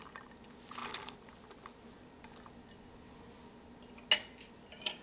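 Diced onion tipped from a small bowl onto raw ground beef: soft scraping and rustling, then a sharp clack of dish against dish about three-quarters of the way through, with a lighter knock after it.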